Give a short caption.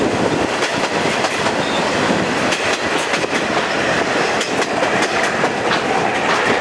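Chepe passenger train running along the track, heard from one of its coaches: a steady rumble of steel wheels on the rails with rapid clicking.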